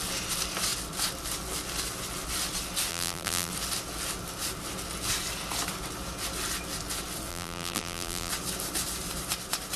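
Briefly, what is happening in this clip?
Dishes being washed by hand in a sink of soapy water: a brush scrubs a mug.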